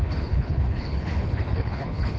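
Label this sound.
cricket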